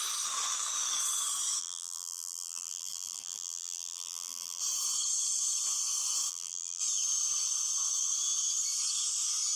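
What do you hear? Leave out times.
Dental handpiece whining steadily as it works on the teeth, with a hiss of suction from the saliva ejector in the mouth.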